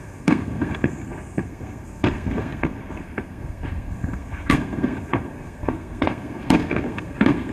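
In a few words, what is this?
fireworks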